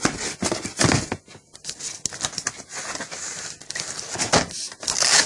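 Hands handling a faux-leather folio and loose paper: rustling and scraping with scattered short clicks, the sharpest a little under four and a half seconds in.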